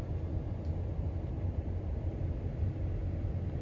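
Steady low rumble of a car on the move, with no break or change.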